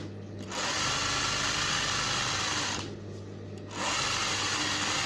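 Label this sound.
sewing machine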